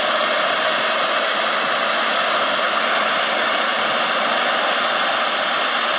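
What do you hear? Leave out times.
The GP70 gas turbine of a 1/6-scale coaxial K-Max model helicopter, running on the ground as its rotors spin up: a steady rushing hiss with a high whine that slowly rises in pitch.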